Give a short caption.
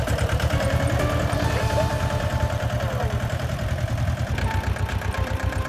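Mahindra Jivo 245 DI mini tractor's two-cylinder diesel engine running steadily under load as it pulls a tine cultivator through soil.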